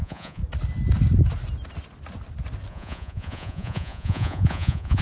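Hoofbeats of a bay horse moving briskly on grassy turf, a quick run of soft thuds with no steady beat.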